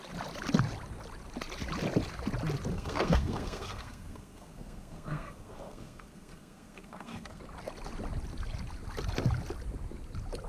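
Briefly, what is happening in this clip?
Water splashing and sloshing against a kayak hull as a hooked wahoo thrashes alongside, with scattered sharp knocks.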